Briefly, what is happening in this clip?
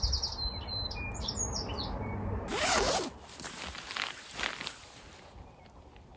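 Small birds chirping, with short high notes and one quick trill.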